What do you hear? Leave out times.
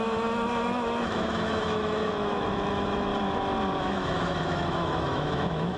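Open-wheel dirt-track race car's engine at racing speed, heard from onboard, its pitch dropping off and climbing back as the throttle comes off and on through the turns, with other race cars' engines running close by.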